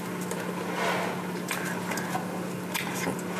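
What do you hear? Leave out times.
A few faint clicks and rustles as goldfish crackers shift on a plate under a peanut-butter-coated pretzel stick being dipped into them, over a steady low hum.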